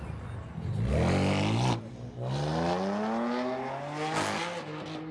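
A passing car accelerating hard, its engine rising in pitch for about two seconds, dropping briefly as it shifts gear, then climbing again before fading away.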